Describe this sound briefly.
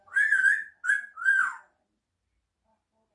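African grey parrot giving a wolf whistle.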